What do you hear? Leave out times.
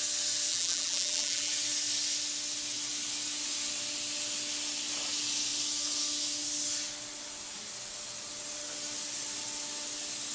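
Thermwood 5-axis CNC router running steadily: a spindle hum with a higher overtone under a constant hiss of compressed air blowing on the cutter, as a 1/8-inch high-speed cutter routes holes into polyethylene.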